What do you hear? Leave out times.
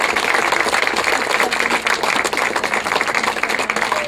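A crowd applauding.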